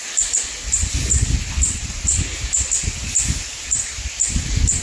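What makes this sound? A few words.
bird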